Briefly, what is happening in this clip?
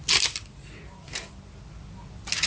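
Crinkly plastic-film wings of a kashakasha cat teaser rustling in quick swishes and crackles as the wand is flicked about.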